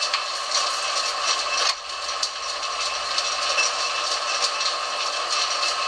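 Harrison metal lathe running steadily with a constant high tone, with scattered clicks and rattles as the tailstock is slid along the bed toward the work.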